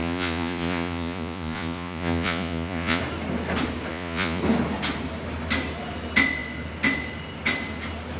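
Steady hammer strikes on metal, about one and a half a second, growing louder, with a ringing tone after several blows toward the end. Under them runs the low, steady hum of an engine.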